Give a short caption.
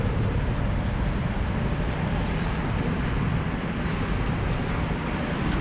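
Steady low rumble of city traffic, with no distinct events standing out.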